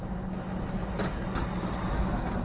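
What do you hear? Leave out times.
Semi-truck engine and tyre noise heard inside the cab while driving on the highway.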